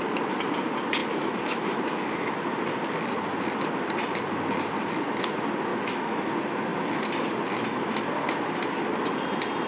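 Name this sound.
spray bottle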